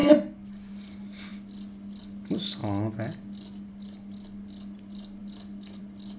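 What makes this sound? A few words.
cricket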